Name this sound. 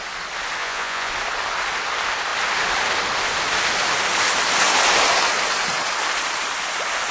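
sea waves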